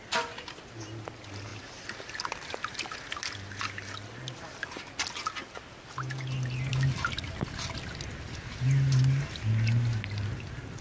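Water splashing, trickling and dripping in a shallow pool held in a fine-mesh fishing net as hands grope through it, with many small sharp splashes and ticks. Short, low animal calls repeat in the background, several of them in the second half.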